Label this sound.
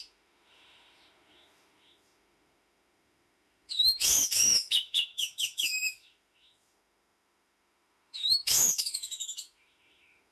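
thrush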